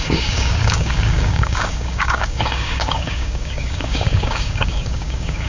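Close-miked chewing of a ham, egg and cheese breakfast sandwich: soft wet mouth sounds with many small clicks and smacks, over a low steady hum.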